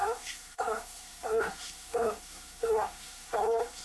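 Large screw cap on a Star Lube-Sizer's pressure assembly being twisted loose by a gloved hand: about six short squeaks, one with each turn, roughly every two-thirds of a second.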